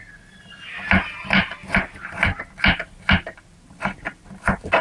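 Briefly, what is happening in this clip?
Kitchen knife slicing garlic cloves and tapping on a wooden cutting board.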